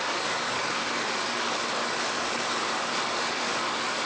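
Steady, even hiss of room tone with no distinct events.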